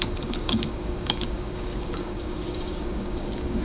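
Typing on a computer keyboard: a handful of separate keystrokes, most of them in the first second and a half, entering a short word into a text field.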